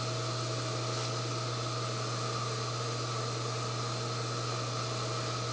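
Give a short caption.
RDO LC induction melting furnace running under power while melting copper: a steady low hum with a thin steady whine over an even rushing, fan-like noise.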